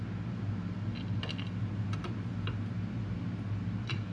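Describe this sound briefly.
Scattered light metallic clicks and taps as a chrome derby cover is fitted onto a Harley-Davidson primary cover and its screws are started by hand.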